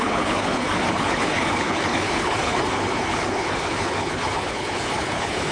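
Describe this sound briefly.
Diesel High Speed Train (HST) test train running, its power-car engine giving a steady drone with a hum of held tones. A few sharp clicks come through.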